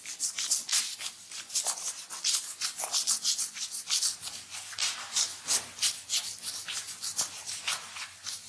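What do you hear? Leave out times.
Handheld multi-prong head-scratcher massager drawn through curly hair, giving a faint, irregular crackle of short scratchy rustles as the prongs rub the hair and scalp.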